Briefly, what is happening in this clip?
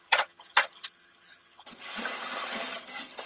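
Knocks and clattering rattles of particleboard furniture panels being handled and pressed together onto their connecting pins, many sharp impacts in quick, irregular succession.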